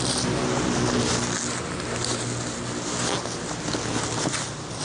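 Plastic bubble wrap rustling and crinkling as it is pulled out of a cardboard box, with a few sharp crackles, over a steady low hum.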